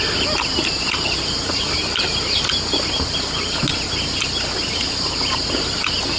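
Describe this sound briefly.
Steady high-pitched insect chorus.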